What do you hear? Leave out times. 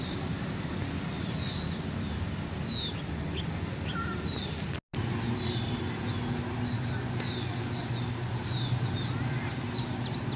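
Small birds chirping over and over in short high notes, above a steady low outdoor rumble.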